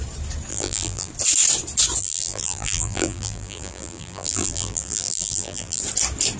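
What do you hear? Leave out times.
Close-up eating sounds: chewing and lip smacks while fried fish is pulled apart by hand, heard as an irregular scatter of sharp, wet clicks.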